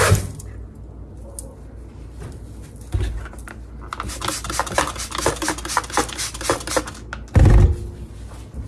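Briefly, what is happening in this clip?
Green scouring pad scrubbed back and forth against a toaster oven's door in three long spells with short pauses between.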